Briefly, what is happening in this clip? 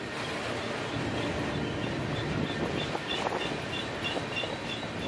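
Freight cars rolling past on the rails with steady wheel rumble and clatter.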